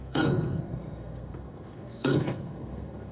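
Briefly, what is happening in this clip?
Hand hammer striking a hot railroad spike on a steel anvil in hand forging.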